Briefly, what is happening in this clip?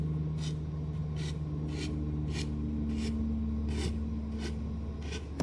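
Heated engraving tip of a hot wire foam cutter scratching short strokes into high-density foam board to carve brick courses.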